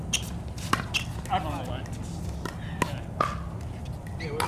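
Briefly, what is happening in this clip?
Sharp pops of pickleball paddles striking plastic balls, a dozen or so at irregular intervals, with players' voices talking in the background over a steady low hum.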